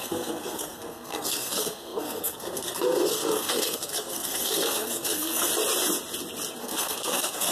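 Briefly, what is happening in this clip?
Gift wrapping paper being torn and crinkled as a present is unwrapped, in irregular rips and rustles.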